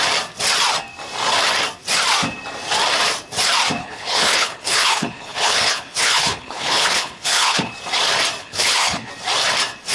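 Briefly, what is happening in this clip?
A 4.5-foot Tuttle-tooth one-man crosscut saw cutting through a log by hand. Each push and pull stroke rasps through the wood in a steady, even rhythm.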